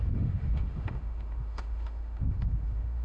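Wind buffeting the camera's microphone: a steady low rumble that surges twice, with a few faint light clicks.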